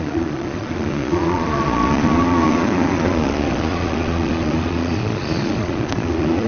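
Steady outdoor city background with a low traffic rumble that swells slightly about two seconds in.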